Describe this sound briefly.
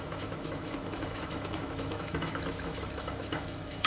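Silicone whisk stirring a thin milk custard in a saucepan: the liquid sloshes.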